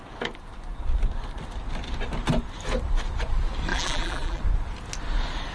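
Picking and scraping at the rusted steel sill of a Ford Transit MK7 with a small tool: scattered clicks and scrapes, with a longer scrape about three and a half seconds in. A low rumble runs underneath.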